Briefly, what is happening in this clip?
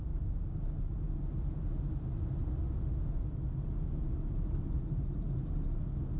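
Busy city road traffic heard from a moving vehicle: a loud, steady low rumble of engines and road noise.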